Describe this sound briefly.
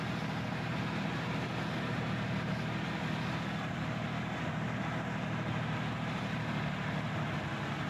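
Sonalika DI-50 RX tractor's diesel engine running steadily, heard close up from the driver's seat.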